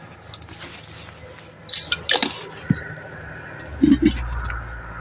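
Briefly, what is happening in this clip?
Small clicks and clinks of objects being handled by hand.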